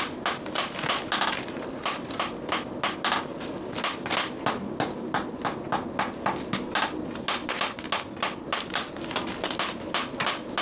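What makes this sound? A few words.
hammer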